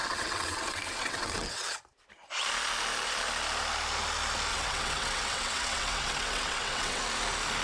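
Handheld power tool running at full speed during wall demolition; it stops for about half a second around two seconds in, then starts again and runs steadily.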